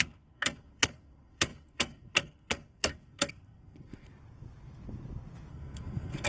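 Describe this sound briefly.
Hammer striking a steel wrench on a rusted brake caliper bracket bolt, knocking it loose.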